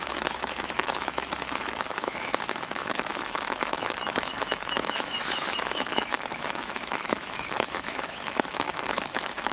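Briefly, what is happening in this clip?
Steady rain, a dense patter of many small drops at an even level.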